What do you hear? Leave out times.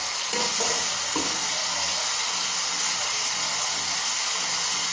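Pork chops frying in oil in a skillet: a steady sizzle.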